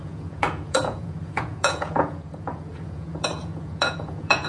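A metal spoon clinking against a white bowl while stirring yogurt raita: about eleven sharp, irregular clinks, two or three a second, each with a brief ring.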